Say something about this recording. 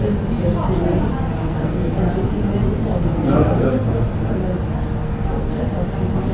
Soundscapes > Indoors
AMBRest Café Jelinek Restaurante Ambience Walla 02 Vienna
Noon Ambience at Café Jelinek Vienna recorded with Clippy EM272 in AB Stereo into ZoomF3